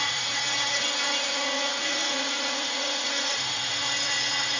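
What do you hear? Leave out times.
Bosch Colt palm router spinning a 1/8-inch single-flute end mill on a Probotix X90 CNC router, steadily cutting a pocket in scrap shelving board.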